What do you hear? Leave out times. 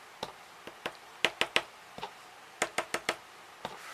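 The tip of a pen-like tool tapping dots of ink onto paper laid on a cutting mat. The taps come in quick bursts of several, with short pauses between.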